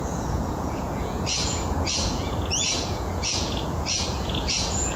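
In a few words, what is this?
animal calls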